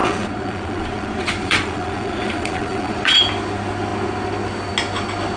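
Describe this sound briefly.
Fluted metal cookie cutter and a small knife clicking and knocking against a countertop as rounds of cookie dough are cut out and lifted: scattered single knocks.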